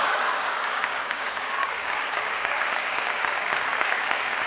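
Theatre audience applauding, many hands clapping in a dense patter that swells in at the start and then holds steady.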